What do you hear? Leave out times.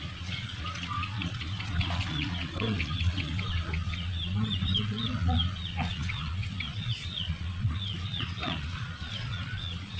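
Farmyard birds.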